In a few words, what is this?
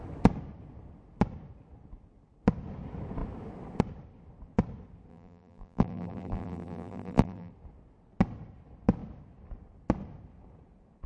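fireworks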